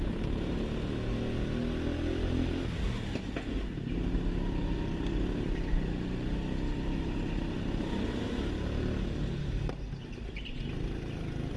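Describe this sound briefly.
Go-kart engine heard from the driver's seat, running hard and revving up and down as the kart accelerates out of corners and lifts off into them.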